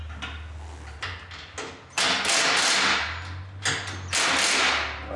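Cordless impact driver run in two short bursts on the leaf-spring bolts, the first a little over a second long, the second shorter, with a few light tool clicks before them.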